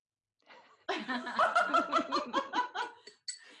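A woman laughing: a loud run of quick, pulsed laughs starting about a second in and lasting about two seconds.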